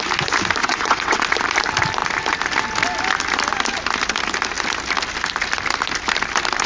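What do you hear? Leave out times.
Crowd applause.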